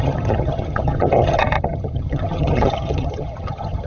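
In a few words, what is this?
water lapping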